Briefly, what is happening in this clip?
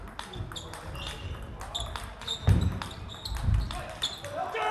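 A table tennis rally: the ball clicking sharply off rackets and table many times, with a few heavy thuds of footwork on the wooden floor.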